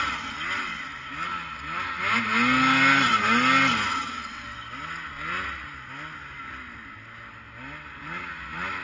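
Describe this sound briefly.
Ski-Doo Freeride 850 snowmobile's two-stroke engine revved up and down over and over as the sled is ridden through powder.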